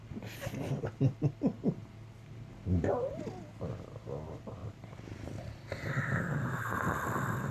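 Tabby cat purring right at the microphone, with close scratchy rustles and a brief bending cry about two and a half seconds in.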